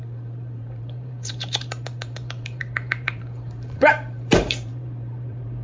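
Guinea pig gnawing on the bars of its cage: a quick run of small sharp clicks and rattles. Near the end come a short pitched sound and a single thump.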